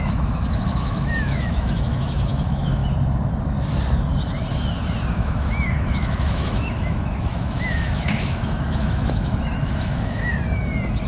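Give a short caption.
Small birds chirping.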